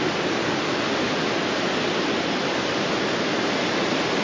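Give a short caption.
Steady rush of breaking surf and wind.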